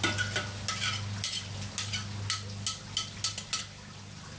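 Metal tongs tapping and scraping against a plate, knocking shredded cheese off into a glass bowl: a run of sharp clicks about three or four a second that stops near the end, over a steady low hum.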